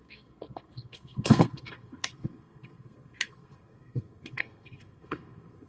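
A kitten scrambling in a clear plastic bowl, its paws and a small ball toy knocking against the plastic: scattered light clicks and taps, with one louder knock about one and a half seconds in and another near the end.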